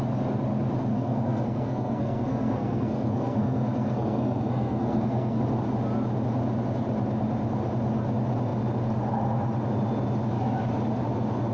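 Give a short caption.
Bombardier Incentro tram running, heard from inside the passenger saloon: a steady low hum and rumble.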